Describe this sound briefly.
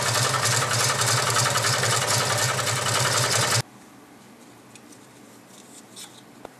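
Scheppach scroll saw running and cutting through a wooden block, a steady hum with a hiss of sawing.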